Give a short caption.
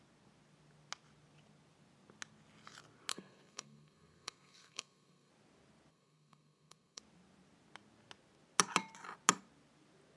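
A utensil tapping and clinking against a glass container while slime ingredients are mixed. Faint scattered ticks come first.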